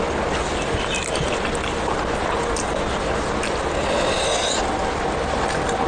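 Eating by hand from a steel plate: fingers mixing and squeezing rice with curry and scraping the metal, with chewing and small mouth clicks over a steady background hiss. A brief squeaky sound about four seconds in is the loudest moment.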